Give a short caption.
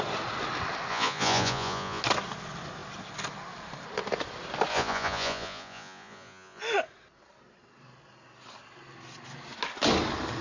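Skateboard wheels rolling over concrete, with a dozen or so sharp clacks of the board popping and landing spread through, between stretches of quieter rolling.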